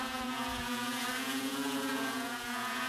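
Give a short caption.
Hexacopter's six electric motors and propellers running in flight while carrying a heavy payload.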